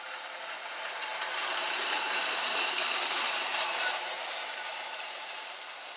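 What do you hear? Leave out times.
Blackpool Balloon double-deck tram 723 passing close by on street track.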